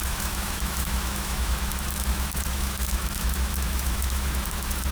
Abbaye de La Cambre, Ixelles/Elsene, Brussels - snow in bush, drone